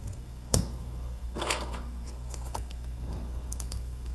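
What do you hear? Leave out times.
Plastic Lego pieces being handled and pressed together: irregular sharp clicks and snaps as plates go onto a Technic beam, some coming in quick clusters.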